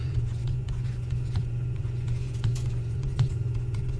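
Stylus writing on a tablet screen: a few light taps and faint scratches as words are handwritten, over a steady low electrical hum.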